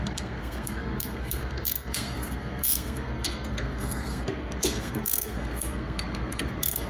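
A socket ratchet and a wrench on the brake caliper bolts of a 2016 Mazda 6. There are scattered sharp metal clicks and clinks as the bolts are worked loose, with a steady low hum underneath.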